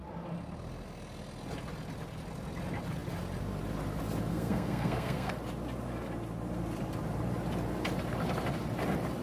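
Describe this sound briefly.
JCB backhoe loader's diesel engine running hard under load as its front bucket pushes over brick walls, with repeated scraping and crashing of bricks and rubble.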